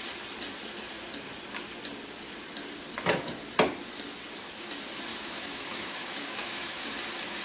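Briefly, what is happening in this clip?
Turkey burgers and meatballs frying in a skillet, sizzling steadily.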